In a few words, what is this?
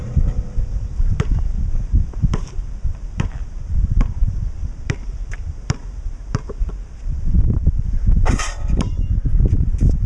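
basketball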